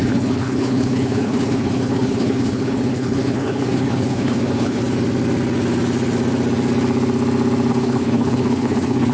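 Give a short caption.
Yamaha MX King race bike's single-cylinder four-stroke engine, on an open racing exhaust.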